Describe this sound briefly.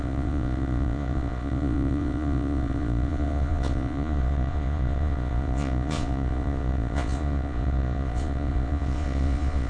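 Cab sound of a Bombardier Traxx BR186 electric locomotive running slowly: a steady low rumble of the running gear with a few sharp clicks from the wheels and cab.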